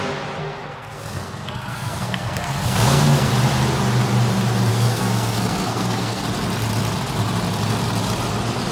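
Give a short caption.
A monster truck's engine revving hard while the truck spins donuts.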